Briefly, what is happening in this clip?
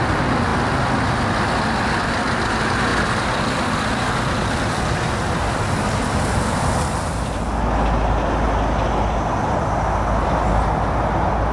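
Heavy lorries (Volvo FH and Scania tractor units) running and driving slowly past at close range, a steady diesel engine and road noise.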